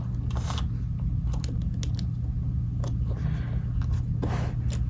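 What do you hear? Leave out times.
Plastic action figure being handled and repositioned by hand close to the microphone: scattered light clicks and soft rustles over a steady low hum.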